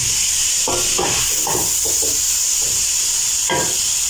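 Diced capsicum and onion sizzling in a pot while a spoon stirs them. Several scrapes and knocks of the spoon against the pot come in the first half, with a louder knock near the end.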